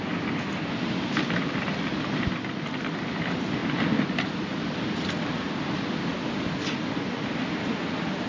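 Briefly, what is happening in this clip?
Busy city street ambience.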